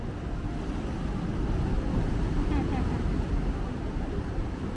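Steady low outdoor rumble, slightly louder in the middle, with a brief faint voice about two and a half seconds in.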